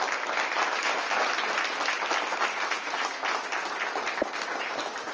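A small standing group applauding, many hands clapping steadily, easing off slightly toward the end.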